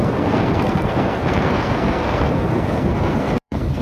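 Wind rushing over the microphone on a moving motorcycle, a steady loud rush with the bike's running underneath. The sound drops out for a split second about three and a half seconds in, where the recording cuts.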